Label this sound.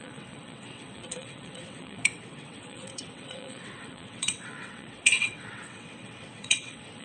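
cookware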